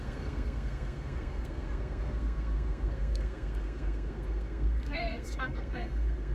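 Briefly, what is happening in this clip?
Steady low rumble of a moving car's road and engine noise heard inside the cabin.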